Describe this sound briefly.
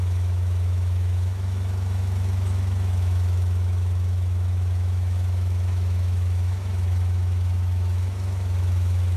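Diesel engine of a container side lifter running steadily while its hydraulic lifting arms lower a loaded container to the ground.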